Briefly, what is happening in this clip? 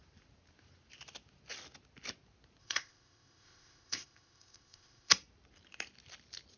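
Hands opening a pink plastic tub of store-bought slime and pulling the sticky slime out and squeezing it: scattered sharp plastic clicks and snaps.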